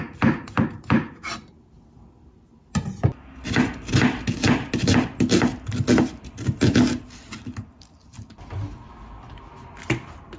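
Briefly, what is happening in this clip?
Chef's knife slicing mushrooms on a wooden cutting board.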